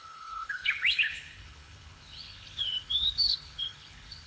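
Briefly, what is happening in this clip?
Birds chirping: fast runs of short chirps and trills with a few whistled calls.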